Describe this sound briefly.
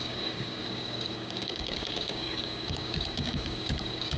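Typing on a computer keyboard.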